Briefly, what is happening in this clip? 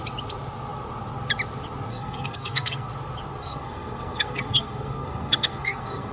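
European goldfinches calling.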